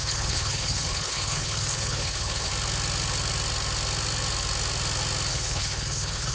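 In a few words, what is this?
car engine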